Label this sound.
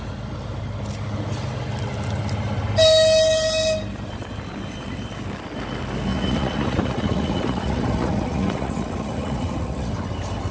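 diesel locomotive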